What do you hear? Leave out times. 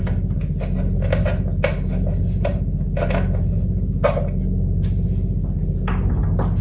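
A 5 mm T-handle Allen key turning out small metal bolts by hand: light, irregular clicks and scraping as the key works in the bolt heads, over a steady low hum.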